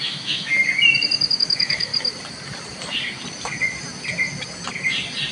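Tropical rainforest insects and birds: a steady high insect drone, one rapid trill of short evenly spaced pulses starting a little over half a second in and lasting about a second, and scattered short bird chirps.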